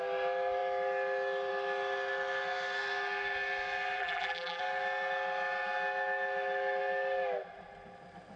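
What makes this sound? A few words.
steam whistle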